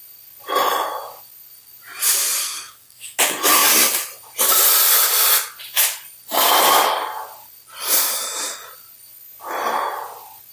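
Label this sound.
breathing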